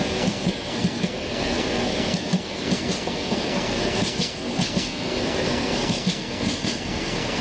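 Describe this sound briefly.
Freight train passing close by.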